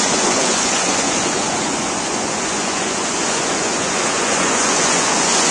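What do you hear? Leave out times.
Surf washing over rocks and sand at the shoreline: a steady rush of small breaking waves.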